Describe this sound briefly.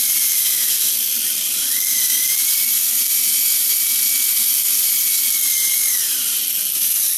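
Hobby RC servo motors whirring with a high gear whine as they sweep.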